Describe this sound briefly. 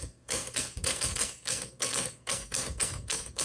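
Smith Corona Electra 120 electric portable typewriter typing a line of text.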